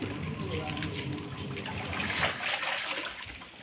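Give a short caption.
Wash tub of a Toshiba VH-H95MN twin-tub washing machine churning water and clothes, sloshing and splashing.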